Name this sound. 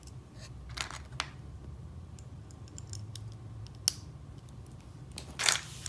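toy bricks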